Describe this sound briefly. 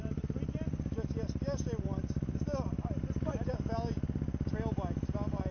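Dirt bike engines.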